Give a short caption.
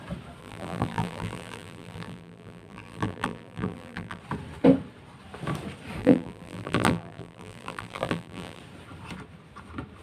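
Irregular plastic clicks, taps and rubbing as the cover is pressed and worked onto a vacuum cleaner motor by hand.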